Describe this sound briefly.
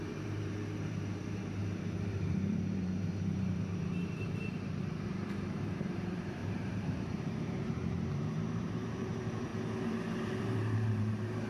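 Diesel engines of heavy Hino cargo trucks running under load as they crawl up a steep, winding grade: a steady low engine drone whose pitch wavers slightly.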